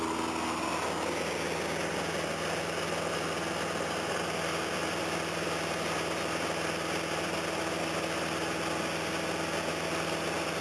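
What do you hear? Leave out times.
Light aircraft's engine and propeller droning steadily, heard inside the cabin.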